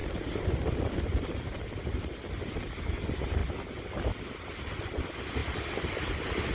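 Water jetting under pressure from a dam's outlet pipe and spraying against the rocks, a steady rushing hiss. A low, fluttering rumble of wind on the microphone runs underneath.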